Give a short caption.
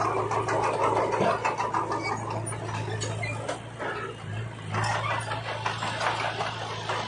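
Small Komatsu crawler bulldozer's diesel engine running steadily under load while its steel tracks clatter and the blade pushes soil and rocks.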